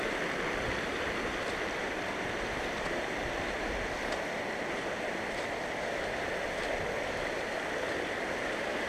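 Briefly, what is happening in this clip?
Mountain creek rushing steadily.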